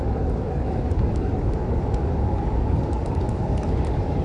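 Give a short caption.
Snowstorm wind blowing steadily with a deep rumble and a faint whistling howl, over a wood fire's sparse crackles and pops.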